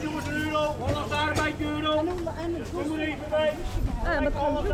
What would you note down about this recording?
The ambience from the Dappermarkt - supposedly one of the most intercultural markets of Amsterdam. City's residents of Surinamese, Antillian, Turkish, and Moroccan origin learned how to mimick the real Dutch business calls of the fruit and fish sellers: Ja, ja, kom op, echte holandse ardbeien.. lekker hoor..